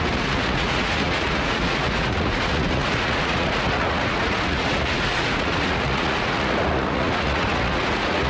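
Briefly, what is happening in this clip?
Loud, steady wind rush blasting the microphone of a camera on a motorcycle riding at road speed, drowning out the bike's engine.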